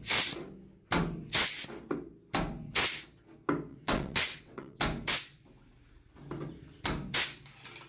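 A pneumatic flanging (joggle) tool presses a recessed step into the cut edge of a 1973 K5 Blazer's steel quarter panel. It makes repeated sharp air-driven clunks, mostly in pairs, about one pair every second and a half, with a longer gap about two thirds of the way through.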